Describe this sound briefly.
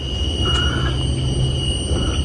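Forest insects giving a steady high-pitched whine, with a few short chirps over it and a low rumble underneath.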